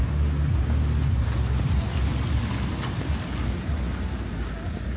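Traffic on a wet, slushy street: tyre hiss from a passing car that swells about two seconds in and fades, over a low rumble.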